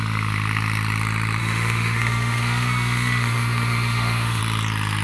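New Holland 3630 tractor's diesel engine running at a steady, even drone while pulling a tillage implement through dry soil, holding its speed without bogging down under the load.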